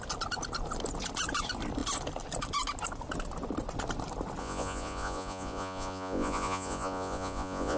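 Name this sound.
bat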